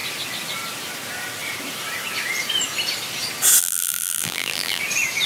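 Small birds chirping faintly, with many short, quick calls. About halfway through, a short, loud burst of hiss lasts under a second.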